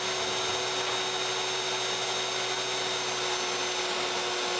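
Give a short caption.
Craftsman 3x21-inch variable-speed belt sander, held belt-up in a stand, switched on and spinning up with a rising whine. It runs steadily as a board is held on the belt.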